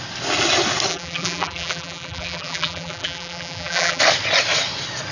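Mouth sounds of someone eating cooked eel by hand: two short noisy slurps, one about half a second in and a louder one about four seconds in, with scattered small clicks.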